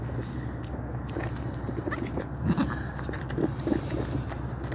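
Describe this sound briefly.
Newborn goat kid bleating in a few short calls.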